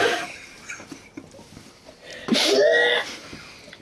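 A person's explosive vocal noises while eating: a breathy burst at the start, then about two and a half seconds in a short, loud voiced outburst with a harsh, breathy edge.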